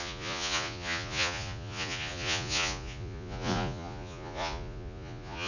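Plastic snack wrapper crinkling and rustling as it is handled, in quick irregular crackles that are busiest for the first few seconds and then thin out.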